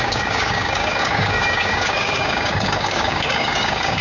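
International McCormick Super BWD-6 diesel tractor engine running steadily while it works a hay rick lifter, with the lifter's crank-driven rakes clattering as they carry hay up the elevator.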